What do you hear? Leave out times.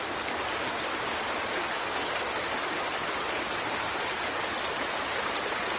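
Small rocky stream rushing steadily over boulders and little cascades, a constant loud hiss of water.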